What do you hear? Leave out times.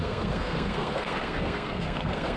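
Small waves lapping and washing against shoreline rocks, a steady uneven wash, with wind buffeting the microphone.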